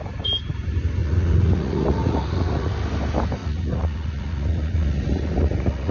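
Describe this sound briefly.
Motorcycle riding along a road, its engine running steadily under a dense rush of wind over the microphone.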